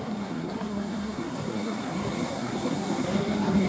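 Double-deck coaches and an ÖBB class 1144 electric locomotive rolling past a platform: a steady rumble of wheels on rail with a low steady hum, growing louder as the locomotive draws level.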